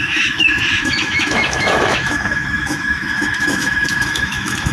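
Broken charcoal briquettes being spooned into a model live-steam locomotive's firebox: a soft scrape about two seconds in and a sharp metal clink near the end. Under it run a steady thin high whine and a few faint bird chirps.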